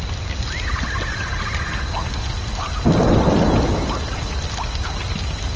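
Thunderstorm ambience: steady rain over a low rumble, with a sudden thunderclap about three seconds in that rolls away over a second or so. Early on there is a faint high gliding call, one of the soundscape's phoenix calls.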